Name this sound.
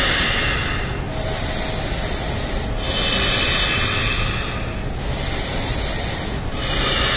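breathing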